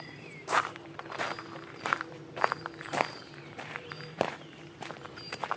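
Footsteps on a gravel path at an even walking pace, one step roughly every two-thirds of a second.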